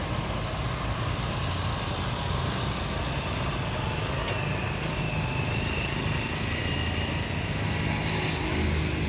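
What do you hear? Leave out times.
Mercedes-Benz intercity coach driving past close by, engine running and tyres on the pavement.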